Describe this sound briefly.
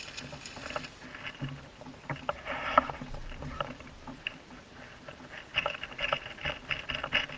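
Kayak paddle splashing in the water, with scattered knocks and clunks of gear and paddle against a plastic fishing kayak.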